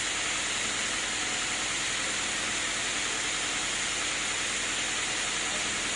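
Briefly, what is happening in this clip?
Band sawmill running without cutting: a steady machine noise with a strong hiss.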